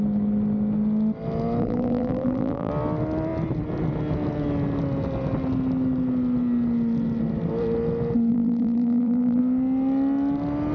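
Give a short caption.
Sportbike engine heard onboard at speed.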